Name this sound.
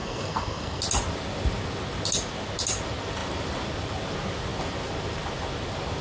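computer keyboard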